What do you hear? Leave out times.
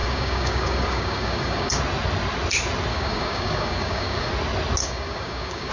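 Fox Knives Baby Core mini liner lock folding knife being opened and closed by hand.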